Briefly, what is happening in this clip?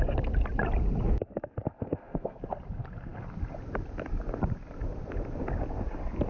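Water splashing and wind buffeting an action camera at the water's surface.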